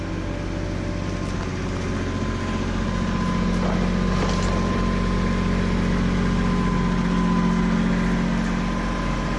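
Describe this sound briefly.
Tractor engine running steadily at low speed while it moves a hoisted engine in.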